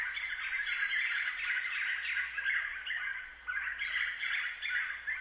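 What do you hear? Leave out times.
White-fronted nunbird calling: a continuous run of rapid, overlapping calls.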